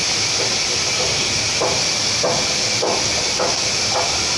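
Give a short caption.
Sliced gourd frying in oil in a pan with a steady sizzle.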